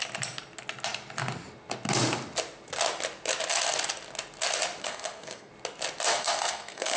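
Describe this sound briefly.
An F-II 3x3 speedcube's plastic layers clicking and clacking as it is turned quickly by hand, in long dense runs of rapid turns.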